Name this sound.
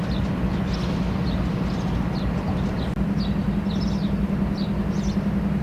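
diesel locomotive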